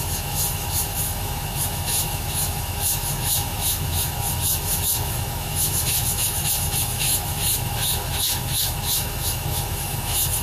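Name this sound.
paintbrush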